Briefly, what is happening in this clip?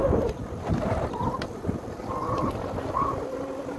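Wind rushing over the microphone during an e-bike ride on a street, with road noise underneath.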